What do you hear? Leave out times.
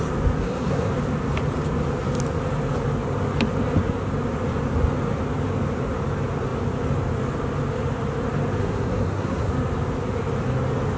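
Honey bees buzzing around an open hive in a steady low hum, many of them in the air after being shaken out of a nuc box.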